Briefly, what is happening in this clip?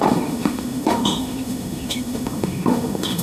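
Tennis balls struck by rackets and bouncing on the court during a rally.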